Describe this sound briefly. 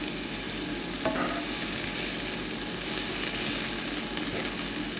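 Chopped onions frying in olive oil in a frying pan.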